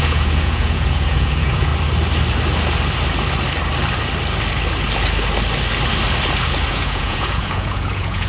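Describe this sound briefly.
Suzuki 175 hp four-stroke outboard pushing a walkaround fishing boat under way: a steady low engine drone over the hiss of the hull through the water and wind on the microphone.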